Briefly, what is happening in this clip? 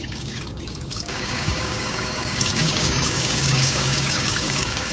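Kitchen tap running into a pot of rice as it is rinsed.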